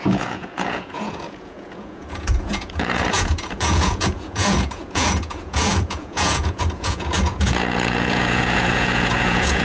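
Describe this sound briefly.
Handheld drum drain auger run on a grease-clogged kitchen sink drain line: after a few light knocks of handling, its motor spins the cable drum in short bursts.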